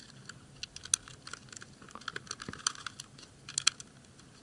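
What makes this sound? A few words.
screwdriver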